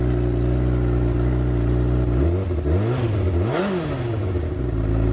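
2017 Honda CBR1000RR's inline-four engine on its stock exhaust, idling steadily. About halfway through it is blipped up and down a couple of times before settling back to idle. The sound cuts off suddenly near the end.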